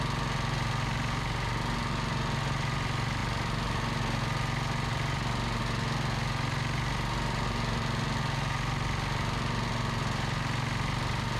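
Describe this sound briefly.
Simplicity 2010 garden tractor's engine running steadily under load as it pulls a cultivator through the corn rows, heard close up from the tractor itself.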